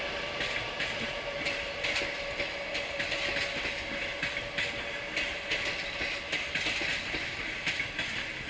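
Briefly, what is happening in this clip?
Russian passenger coaches rolling past as the train pulls out and gathers speed, their wheels clicking over the rail joints.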